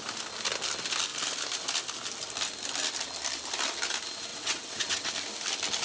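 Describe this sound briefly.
Upright vacuum cleaner running over carpet, its spinning brushroll picking up grit and debris with a dense, continuous crunching and crackling of many small clicks.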